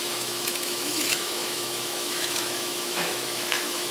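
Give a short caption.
Steady whooshing appliance noise with a constant low hum, typical of a motor or fan running in a small shop.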